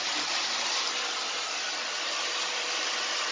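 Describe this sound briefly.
Electric angle grinder running at steady speed, its disc grinding down the sides of a metal pressure-washer nozzle tip, with a steady high motor whine over the grinding noise.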